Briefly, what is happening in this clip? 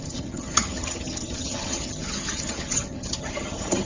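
A hand squeezing and mixing a wet, sticky mass of soaked flattened rice (poha) in a stainless steel bowl: soft, squishy squelching and rustling, with a few light clicks.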